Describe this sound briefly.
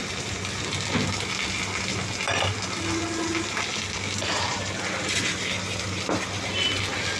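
Whole red chillies and garlic cloves frying in oil in a pan with a faint sizzle, stirred by a metal spatula that gives scattered scrapes and clicks against the pan.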